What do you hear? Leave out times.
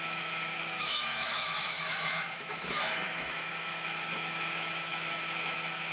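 Homemade cradle-type firewood circular saw, a 600 mm blade at 1600 rpm belt-driven by a 4 kW motor, running with a steady hum.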